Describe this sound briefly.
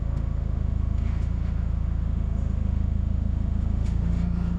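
Four-wheel drive's engine running steadily at low revs while crawling over off-road terrain, with a few faint knocks and clatters.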